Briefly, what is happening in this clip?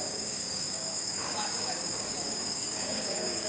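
Crickets chirping in a steady high-pitched chorus, over a faint background murmur.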